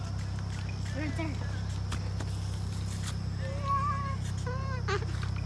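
Steady high-pitched trill of insects, with faint distant voices calling now and then over it.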